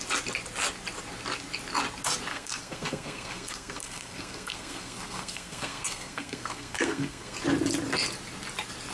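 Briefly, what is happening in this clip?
A person close-miked, biting into and chewing Texas toast topped with cheesy Hamburger Helper pasta. Irregular crunches and wet chewing sounds.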